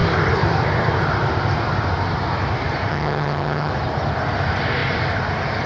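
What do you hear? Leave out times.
Boeing 737-800's CFM56-7 jet engines running as the airliner rolls out and slows on the runway just after landing.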